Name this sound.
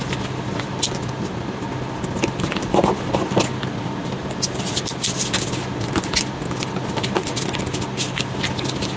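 paper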